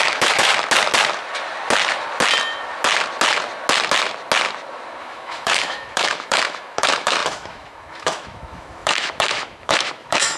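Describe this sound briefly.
Rapid pistol fire through a timed competition stage run: about forty-five sharp shots, mostly in quick pairs and short strings.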